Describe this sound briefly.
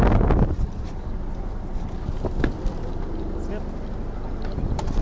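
Wind rumbling on the microphone.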